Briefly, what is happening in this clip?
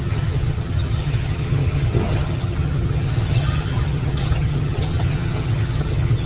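Forest ambience: a steady low rumble with faint, scattered bird chirps over it.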